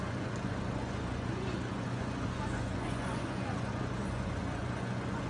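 A motor vehicle's engine running steadily at idle, a constant low hum with a few faint ticks over it.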